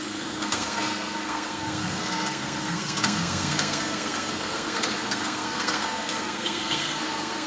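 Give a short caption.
Powered roller conveyor running, carrying a heavily loaded pallet of test weights along its rollers with a steady mechanical hum and a faint whine.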